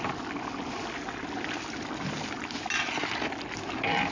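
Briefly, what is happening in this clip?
Thick curry simmering and bubbling in a large aluminium cooking pot, with a few short scrapes and knocks of a ladle stirring it.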